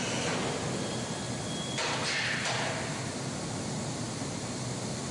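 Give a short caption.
Industrial machinery running with a loud, steady noise, broken by several short hisses.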